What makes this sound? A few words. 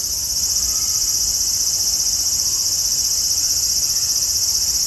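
cicada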